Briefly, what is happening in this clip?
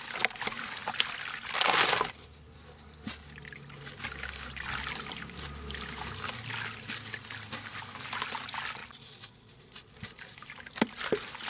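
Lumps of sand-cement crumbling in the hands, the grit and crumbs pouring into a tub of water in repeated waves with small crackles.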